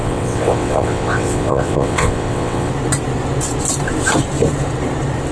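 Eggs being tapped and cracked against a bowl, with dishes being handled: a scattering of short taps and clicks, a cluster of sharper ones about two seconds in.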